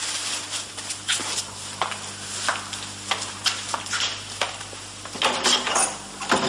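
Footsteps crossing a room, then a quick cluster of knocks and clicks at a wooden door as it is unbolted and opened, over a steady low electrical hum.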